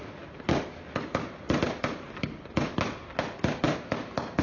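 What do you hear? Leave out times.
Fireworks display.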